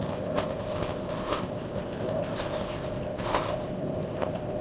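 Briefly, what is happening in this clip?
Hotpoint WMA34 front-loading washing machine in its main wash, the drum turning and tumbling the wet load.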